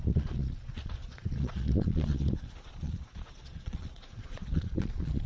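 Gusts of wind rumbling on the microphone, swelling and fading every second or two.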